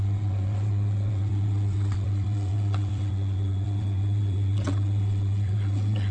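Low, steady electric hum of the Juki industrial sewing machine's motor running idle, with a few light scattered clicks from fabric and pins being handled at the machine.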